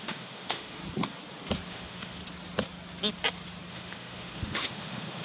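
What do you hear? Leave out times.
A long curved knife chopping into earth and roots at the base of a bamboo clump.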